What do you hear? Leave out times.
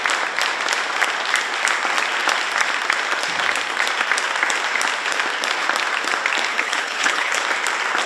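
Audience applauding: a steady, even clatter of many hands clapping.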